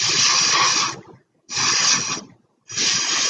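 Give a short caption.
Breath blown hard through a drinking straw onto wet acrylic paint, pushing the paint across the canvas.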